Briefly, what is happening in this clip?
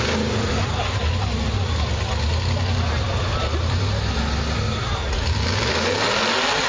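Rock bouncer buggy's engine running hard at high revs.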